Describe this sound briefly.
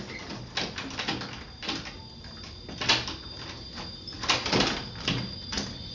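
A stuck door that won't open being rattled and knocked in its frame: a run of irregular knocks and clatters.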